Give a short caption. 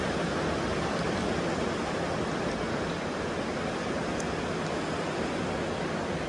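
Ocean surf breaking on the beach, heard as a steady, even hiss with no distinct crashes.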